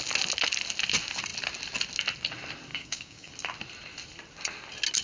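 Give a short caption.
Boots crunching and scraping on loose scree and gravel during a steep downclimb, with small stones rattling.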